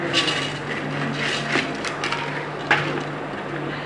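Soaked raw rice poured from a plastic bowl into a large aluminium pot, the wet grains sliding and rustling onto the roasted ingredients for a couple of seconds. Several small clicks and knocks follow, and a sharper knock comes about two and a half seconds in as the bowl is set upside down on the pot.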